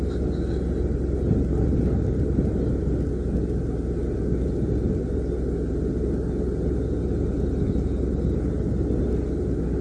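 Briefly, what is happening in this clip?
Honda NC750X DCT motorcycle's parallel-twin engine running under way, mixed with steady wind rumble on the onboard microphone.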